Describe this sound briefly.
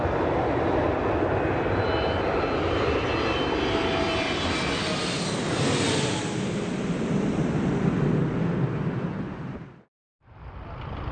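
Jet aircraft passing low overhead.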